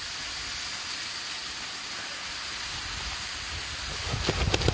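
Steady rain hissing on the flysheet of a Vango Banshee Pro 200 tent. About four seconds in, a gust of wind hits, bringing a loud rumble on the microphone and irregular flapping of the tent fabric.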